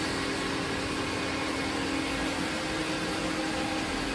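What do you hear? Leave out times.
Steady mechanical hum of a powered-up DMG MORI NLX2000SY CNC turning center, with a few held tones.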